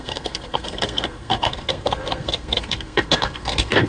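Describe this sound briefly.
Irregular small clicks and knocks of hands fitting a 1/10 RC crawler wheel onto its axle hub with a metal wheel pin and M4 nut, and a nut driver turning the nut.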